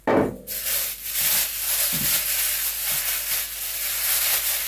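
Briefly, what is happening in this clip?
A clear plastic bag crinkling and rustling as dough is kneaded and scooped inside it on a kitchen counter. About seven sharp knocks and thuds are spread through it, as the dough or a bowl is set down.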